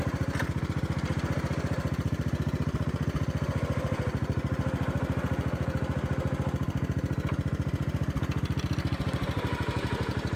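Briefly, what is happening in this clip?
Kohler K321 single-cylinder engine of a Gravely 432 riding tractor running steadily.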